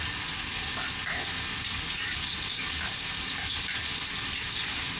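Sliced carrots and onions sizzling in oil in a stainless-steel wok as a wooden spatula stirs them. Short scrapes and taps of the spatula against the pan come through the sizzle about once a second.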